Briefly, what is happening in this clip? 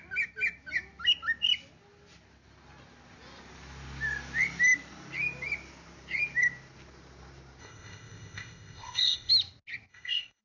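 Greater green leafbird (cucak ijo) singing: bursts of quick sharp chirps and short whistled notes, with pauses between phrases.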